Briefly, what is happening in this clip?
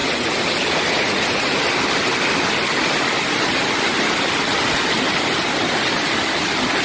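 Hailstorm.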